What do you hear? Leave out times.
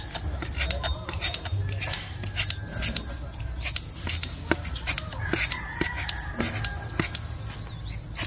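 Bolo knife blade knocking and scraping on a split young coconut, a scattered series of sharp clicks, while a rooster crows in the background.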